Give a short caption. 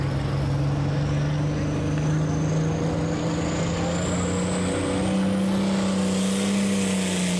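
Turbocharged diesel engine of an International Harvester hot farm pulling tractor running flat out under load while pulling the weight-transfer sled.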